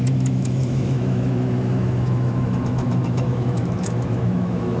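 A vehicle engine idling steadily underneath, with scattered light metallic clicks and clinks from a long T-bar socket wrench worked on the nuts of a heavy truck's wheel hub.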